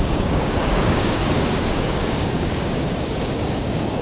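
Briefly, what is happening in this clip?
Rough sea surf breaking and washing onto a sandy beach in a steady, continuous rush, with wind buffeting the microphone.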